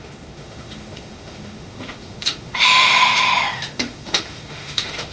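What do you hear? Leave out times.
Someone drinking from a plastic water bottle with small gulping clicks.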